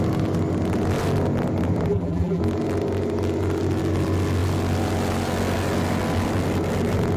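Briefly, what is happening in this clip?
V-twin touring motorcycle doing a burnout: the engine is held at high revs with a steady, unbroken note while the rear tyre spins on the pavement and smokes.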